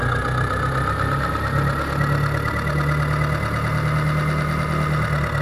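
Tractor engine running steadily, cutting in suddenly at the start.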